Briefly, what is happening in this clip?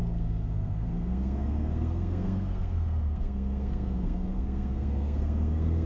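1973 VW SP2's air-cooled flat-four with dual 40 carburettors and stainless exhaust, heard from inside the cabin while driving: the engine note climbs under acceleration and drops back at gear changes.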